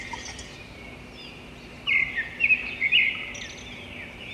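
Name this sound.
frying pan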